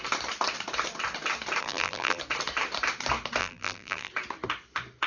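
A small group of people clapping and applauding, the claps thinning out and dying away near the end.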